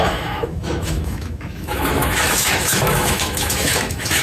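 Light knocks and rattles of an engine and transmission being lowered on a shop engine hoist and guided into a Jeep's engine bay, the loudest about three seconds in.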